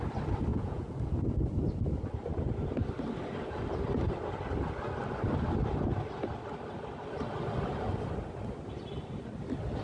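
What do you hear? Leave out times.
Outdoor city noise, with wind on the microphone, traffic and indistinct voices.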